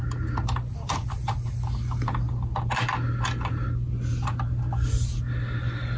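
Light clicks and taps of hard plastic as a small G.I. Joe action figure is fitted into a seat on a Cobra STUN toy vehicle, the sharpest about half a second in and again about two and a half seconds in. A faint steady low hum runs underneath.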